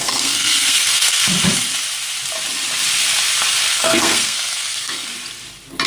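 Ground spice paste and then sliced green chillies sizzling in hot oil in a wok, stirred with a metal spatula that scrapes the pan a few times. The sizzle fades near the end, with a couple of spatula knocks.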